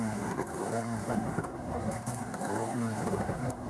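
Big-block V8 of a Ford F-150 monster truck revved in a series of quick blips while standing still, the engine pitch rising and falling about six times.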